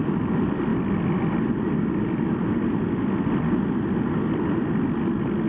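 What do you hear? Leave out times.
Steady rush of airflow over the onboard camera of an RC model plane gliding in to land.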